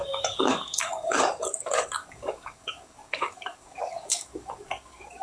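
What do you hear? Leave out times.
Close-miked chewing and wet mouth sounds of a man eating paneer paratha with paneer masala by hand.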